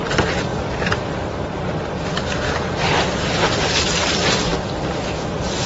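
Rustling and a few light clicks as a Goyard tote is handled and slipped into a yellow bag, with the densest rustling in the middle.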